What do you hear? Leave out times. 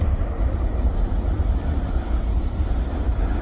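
Lava fountains at an erupting fissure vent giving a steady roar with a heavy low rumble.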